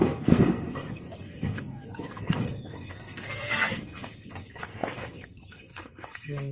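A sow, her piglets and chickens feeding together at a feed bowl: irregular pecking, chewing and scuffling noises with chicken clucks. There is a louder rustling burst about three and a half seconds in and a short low grunt near the end.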